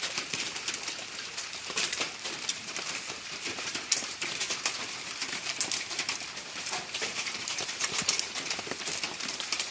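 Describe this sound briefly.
Hail falling steadily: a dense, continuous patter of small ice pellets striking the ground and nearby surfaces, with many sharp ticks.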